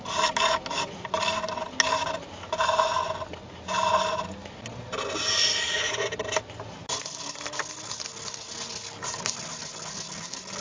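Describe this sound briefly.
Hand sanding of padauk and merbau hardwood with 320-grit sandpaper.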